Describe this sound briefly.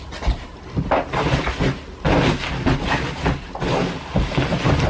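Bedding being handled: a duvet and pillows rustling as they are shaken out and laid down, with several thumps as pillows are set or patted into place.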